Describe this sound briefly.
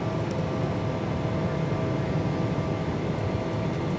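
Steady cabin noise of a Boeing 777-300ER on approach with flaps extended: a low rumble of airflow and GE90 engines.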